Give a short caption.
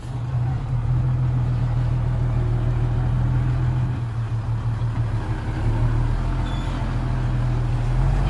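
Heavy diesel engine of a construction vehicle running under load, its speed rising and falling.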